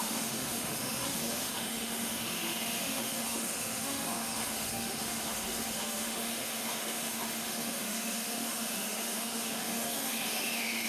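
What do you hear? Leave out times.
Cordless T-blade hair trimmer running with a steady hum as it cuts hair close at the temple and sideburn of a fade.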